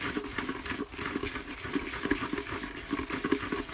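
Folded paper name slips rustling and crinkling in a plastic bucket as a hand rummages through them, a continuous irregular crackle.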